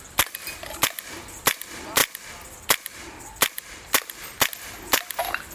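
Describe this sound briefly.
Beretta M92A1 CO2 blowback air pistol firing a long string of sharp shots. Two spaced shots come first.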